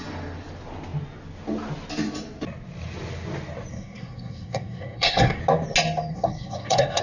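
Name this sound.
nut and bolt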